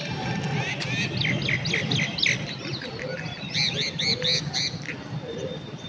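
A bird chirping faintly in two quick runs of short high notes, the first about a second in and the second about three and a half seconds in.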